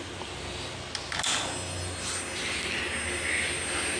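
A sharp click as a homemade HID xenon ballast is switched on and the lamp strikes, followed by a faint, steady high-pitched whine from the running ballast.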